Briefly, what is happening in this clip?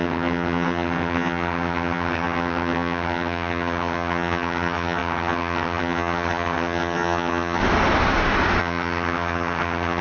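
Boeing 787-9 airliner's twin jet engines at takeoff power, a steady loud rumbling noise as the aircraft lifts off and climbs away.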